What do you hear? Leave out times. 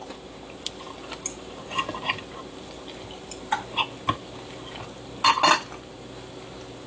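Metal fork and knife clinking and scraping on a ceramic plate while cutting a pancake: scattered light clinks.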